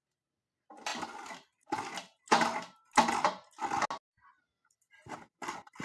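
A coconut half is scraped against the serrated blade of a hand coconut scraper (kuruni) to grate the flesh: a series of short scraping strokes, starting about half a second in and coming quicker near the end.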